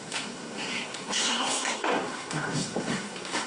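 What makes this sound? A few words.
handling noise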